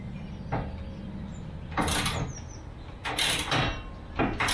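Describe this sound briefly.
Ratchet socket wrench clicking in repeated short runs, with pauses between, as the bull bar's chassis bracket bolts are done up tight.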